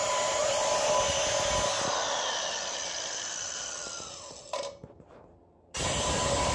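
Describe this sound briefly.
Angle grinder with a cutoff wheel cutting into a Mazda Miata transmission casing, its motor whining steadily.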